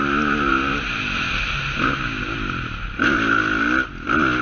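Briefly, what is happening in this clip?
Dirt bike engine heard from the rider's helmet, revving up and easing off over and over as it accelerates and rolls off the throttle around a motocross track, its pitch repeatedly rising and dropping back.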